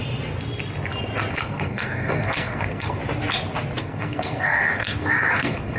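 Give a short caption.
Close-miked eating sounds: a person chewing a mouthful of rice and mutton curry.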